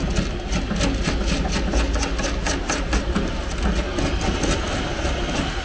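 Ratchet wrench undoing a 13 mm bolt: a steady run of quick metallic clicks, with a louder knock near the end.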